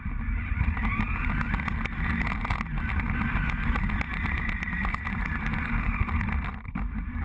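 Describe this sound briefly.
Remote-controlled toy car's electric motor and gears whining loudly and close up, the pitch wavering up and down as it speeds up and slows.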